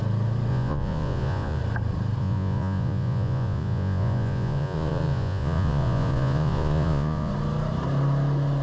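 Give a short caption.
Kawasaki Teryx KRX side-by-side's engine running under way.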